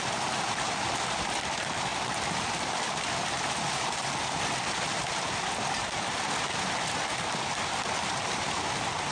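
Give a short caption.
Heavy downpour: a steady hiss of rain falling on a lawn and trees, with sharper ticks of nearby drops through it.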